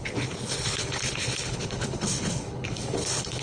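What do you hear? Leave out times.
A sheet of paper being folded by hand on a tabletop: irregular rustling and crinkling as it slides and bends, with a few sharper crackles as folds are pressed flat, over a faint steady low hum.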